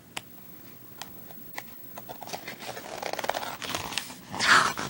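Paper pages of a large art book being handled and turned: a few light ticks, then rustling that builds to a loud swish of a page turning near the end.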